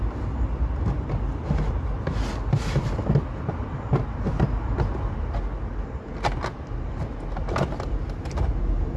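A scatter of light clicks and knocks, the loudest two about two and a half seconds in, as fishing tackle and bait are handled at the water's edge, over a steady low background noise.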